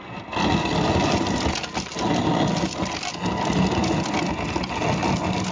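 Refrigerator door ice dispenser crushing ice and dropping it into a tumbler: a loud grinding and rattling over a steady motor hum. It starts about half a second in and stops at the end.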